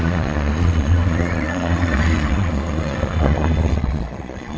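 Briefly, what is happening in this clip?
Military helicopter flying past low.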